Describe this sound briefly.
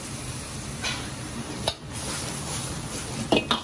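Chicken wings in beer sauce sizzling and bubbling as the sauce boils down in a wok over a gas burner, with a metal ladle stirring and clinking against the wok a dozen or so times.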